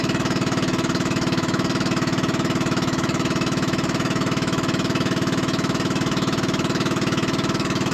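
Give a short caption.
Pumpboat engine running steadily under way, a loud, constant drone that holds one speed throughout.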